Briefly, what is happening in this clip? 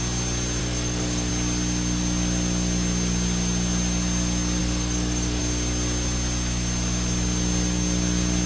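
Steady electrical mains hum with an even hiss and a thin, faint high whine, unchanging throughout: the bare noise floor of a silent film's audio track with no sound recorded on it.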